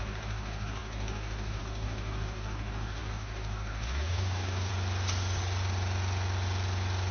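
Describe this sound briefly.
Heavy engine running steadily at idle with a strong low hum.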